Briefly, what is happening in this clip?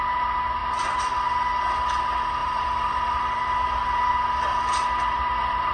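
Model Turboliner's onboard sound playing a steady, high turbine whine as the train stands at the platform, with a few faint clicks.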